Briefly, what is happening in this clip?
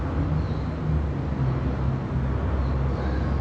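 Steady low background rumble with a soft hiss, level throughout.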